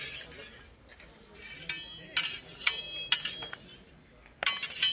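Steel longswords clashing in sparring: a series of sharp blade-on-blade clanks, each ringing briefly, in a quick run about two to three and a half seconds in and another cluster near the end.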